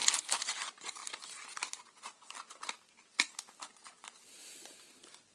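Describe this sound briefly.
Clear plastic wrapper crinkling and rustling as it is handled.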